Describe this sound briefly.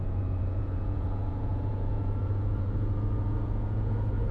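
1972 Land Rover Series III's petrol engine and drivetrain running steadily while driving, heard from inside the cab as a deep, even hum with road noise.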